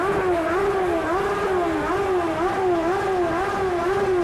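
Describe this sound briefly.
Motorcycle engine revved hard and held at high revs, with rapid repeated dips and blips of the throttle.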